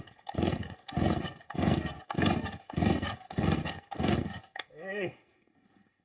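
Vintage Stihl 045 AV two-stroke chainsaw being pull-started: seven quick pulls of the starter cord crank the engine in a run of rasping strokes, and it does not keep running. A short rising-and-falling voice sound follows near the end.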